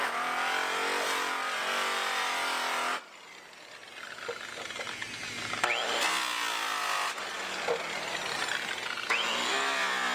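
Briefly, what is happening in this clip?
Makita angle grinder with a buff loaded with cutting compound, polishing the aluminium outer lip of a truck drive wheel.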